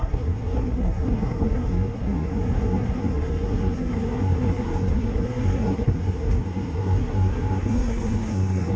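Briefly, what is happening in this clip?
Steady wind noise buffeting the microphone of a camera riding along on a bicycle, with a constant low hum underneath.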